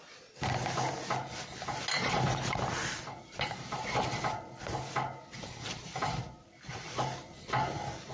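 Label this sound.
wiping cloth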